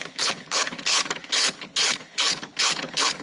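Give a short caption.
Hand ratchet with a T40 Torx bit backing out a hood hinge bolt.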